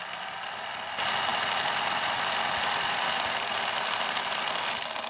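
Car driving on a road, its engine and road noise as picked up from inside the car: a steady rushing noise that grows louder about a second in, after a single click near the start.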